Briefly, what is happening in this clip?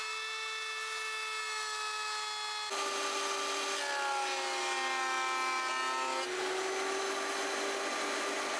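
Small Vevor trim router running at a steady high whine while cutting into an oak board.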